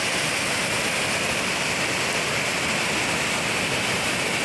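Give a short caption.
Brown river water rushing and splashing over flat granite rock slabs and low cascades, a steady rush with no break.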